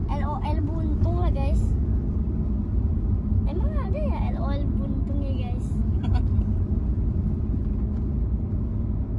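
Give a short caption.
Steady low rumble of car cabin noise from a car on the move, with a child's voice speaking softly now and then.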